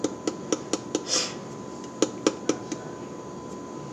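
A plastic spice shaker shaken and tapped over a metal teaspoon: light clicks in two quick runs of about four a second, with a brief rustle between them.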